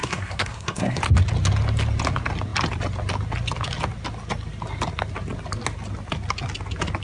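Horses walking, hooves clip-clopping unevenly on sandy desert ground, with one loud thump about one and a half seconds in.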